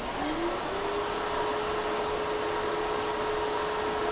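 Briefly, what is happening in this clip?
Hot air rework station's blower spinning up for a solder reball.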